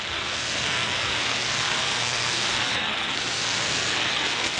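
Steady shortwave radio static and hiss from a software-defined receiver tuned between stations on the 31-metre band, with no broadcast signal on the frequency.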